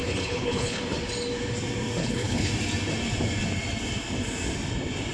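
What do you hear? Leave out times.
Russian Railways sleeper coaches rolling slowly along a station platform: a steady rumble of wheels on the rails that swells and eases as each bogie passes, with a faint high-pitched wheel squeal over it.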